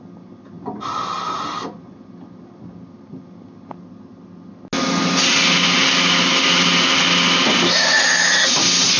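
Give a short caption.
Kitamura Mycenter HX250 machining center running.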